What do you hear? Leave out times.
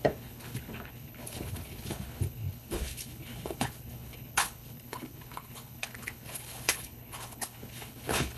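Scattered clicks and knocks of a DJI Mini 2 drone's plastic body being handled: its buttons pressed, the aircraft turned over and its folding arms moved, over a low steady hum.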